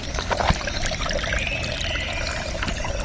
fourth pond, piramida, maribor - now everything is green here
Maribor, Slovenia